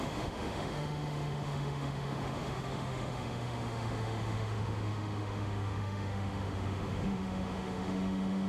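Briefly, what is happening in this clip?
Motorcycle riding at speed, its engine running under a heavy rush of wind on the onboard microphone. The engine note shifts in pitch several times.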